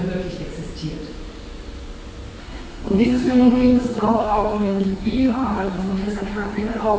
rede dr. ann kathrin günzel - kuratorin zur ausstellungseröffnung der medienkünstlerin tessa knapp im temporären kunstraum im renovierten dachstuhl des hauses
soundmap nrw: social ambiences/ listen to the people - in & outdoor nearfield recordings
goltsteinstrasse, 16 September, 10:00